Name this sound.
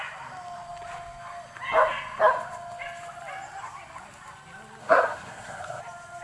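dog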